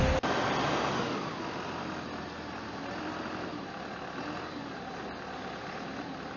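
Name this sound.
tractor engine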